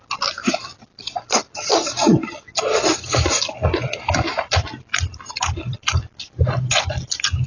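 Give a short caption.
People chewing and slurping spicy noodles, close to the microphone, with many short clicks.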